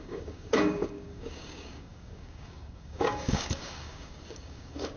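Handling noise of a solar combiner box's cover plate being fitted against the enclosure and taken off again: a quick run of light clicks and rattles at the start, one sharp click about a second later, and another rattling cluster about three seconds in.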